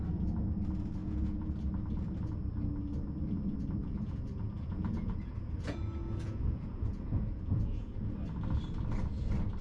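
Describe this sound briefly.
Siemens Combino tram running along its track, heard from the driver's cab: a steady low running rumble with motor tones that shift in pitch, and repeated clicks of the wheels over rail joints and points.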